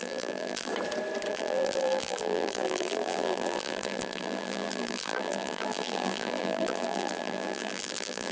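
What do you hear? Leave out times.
Clear plastic blister packaging being cut and pried open with a knife: irregular sharp clicks and crinkles.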